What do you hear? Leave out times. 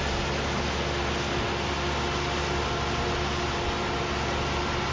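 Başak 2075 tractor engine running steadily under load, driving a small square straw baler through its power take-off. The baler's pickup and packing mechanism works along with the engine in a continuous mechanical din.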